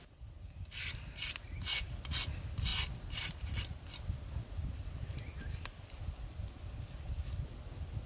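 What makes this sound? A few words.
scraping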